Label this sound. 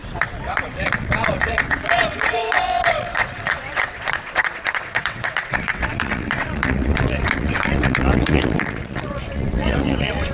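clapping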